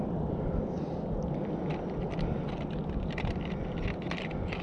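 Steady wind rumble on the microphone, with a run of small clicks and rattles from about one and a half seconds in as a freshly caught fish and the lure's hooks are handled.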